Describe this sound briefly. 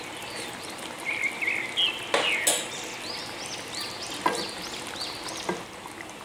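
Okra and beef stew bubbling in a wok while a spoon stirs through it, scraping and tapping against the pan in scattered sharp clicks. Short high chirps come and go a few times over a steady background hiss.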